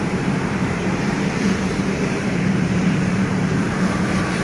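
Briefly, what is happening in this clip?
Steady road traffic noise.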